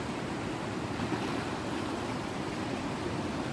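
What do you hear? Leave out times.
Swollen river in flood rushing and churning, its fast brown water boiling up in swirls and foam, a steady, unbroken rushing noise.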